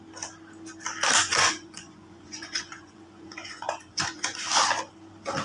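Cardboard box being opened by hand, its inner tray scraping and sliding out of the sleeve in a few short rustling bursts, the loudest about one and a half seconds in. A faint steady hum runs underneath.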